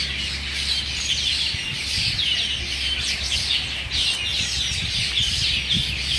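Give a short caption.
Many small birds chirping in the trees, a dense, continuous chorus of short high calls.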